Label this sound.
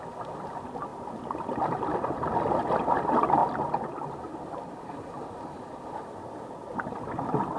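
scuba bubbles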